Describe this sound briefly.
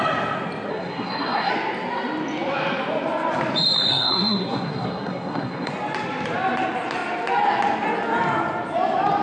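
Girls' basketball game in a gym.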